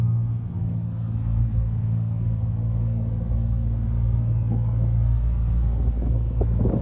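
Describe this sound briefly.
Motorboat engine running with a steady low hum.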